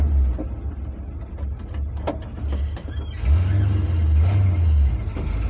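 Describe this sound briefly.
Truck driving at low speed and pulling in to stop, heard from inside the cab.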